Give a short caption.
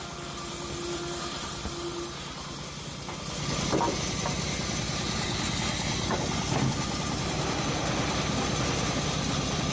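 Homemade bandsaw mill running steadily, its blade ripping lengthwise through hard johar wood planks in several passes.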